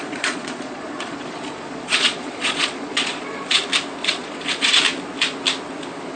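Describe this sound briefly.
Plastic 3x3 speed cube being turned quickly by hand, runs of rapid clicking and clacking as each layer snaps round during an OLL algorithm, with short pauses between runs.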